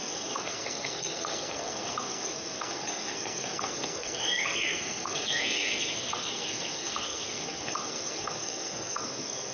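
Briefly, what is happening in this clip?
Tropical forest ambience.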